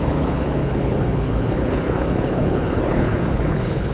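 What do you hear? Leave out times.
Motorbike engine running steadily at low road speed in slow town traffic, an even low hum that holds without revving.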